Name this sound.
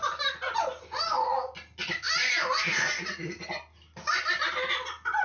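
baby laughter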